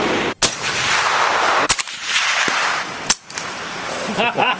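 Rifle shots: three sharp cracks about a second and a half apart, each followed by a long rolling echo. Men's voices and laughter come in near the end.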